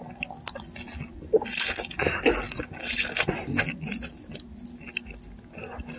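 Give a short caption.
A person slurping in and chewing a mouthful of instant cup ramen noodles, with many small wet mouth clicks and smacks.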